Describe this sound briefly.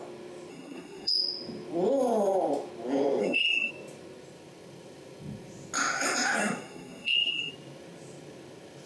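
African grey parrots calling.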